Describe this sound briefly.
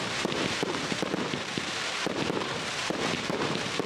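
Professional aerial fireworks firing in a dense, continuous barrage, many shells launching and bursting in quick succession as a constant run of sharp bangs.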